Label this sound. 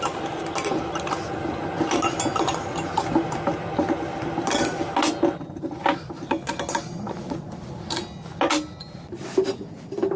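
angle grinder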